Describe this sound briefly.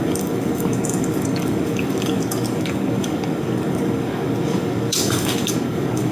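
Eating whole fried snapper with the fingers: flesh and crispy skin pulled apart and chewed, with scattered sharp little clicks and crackles.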